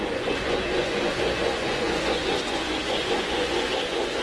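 O-gauge model trains running on three-rail Fastrack track: a steady rumble and hum of wheels and motors, with a passenger train passing close by near the end.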